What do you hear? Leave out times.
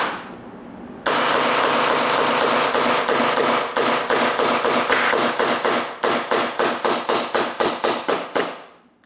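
Upgraded Tokyo Marui Hi-Capa gas blowback airsoft pistol firing on green gas, its slide cycling with each shot. A few shots come first.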